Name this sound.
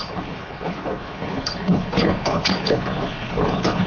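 socket wrench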